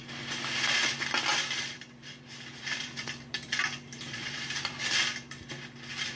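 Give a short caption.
Dry spaghetti noodles rattling and clattering as they are dropped from the box into an empty black enamelware stockpot, in a string of irregular clatters.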